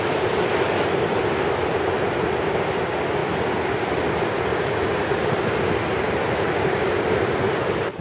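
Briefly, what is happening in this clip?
Gulf of Mexico surf washing in over a sandy beach, with wind buffeting the microphone.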